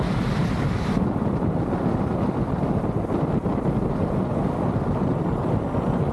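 Wind rumbling on the microphone of a camera riding on a motorcycle, with the motorcycle's engine running steadily underneath. A higher hiss drops away about a second in.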